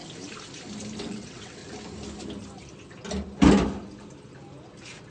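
Tap water running into a sink as the fish is rinsed, with one brief, much louder burst about three and a half seconds in.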